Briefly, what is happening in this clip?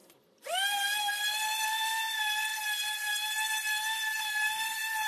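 Electric random orbital sander on a wooden chair armrest.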